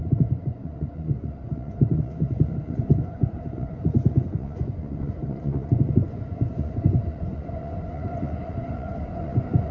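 Electric commuter train heard from inside the carriage while running: a steady low rumble with irregular knocks and thumps of the wheels on the track, and a steady hum that grows a little louder about seven seconds in.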